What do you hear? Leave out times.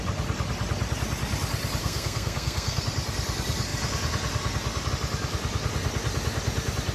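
An engine running steadily with a fast, even pulse, under the hiss of a spray gun jetting cleaning liquid onto a truck.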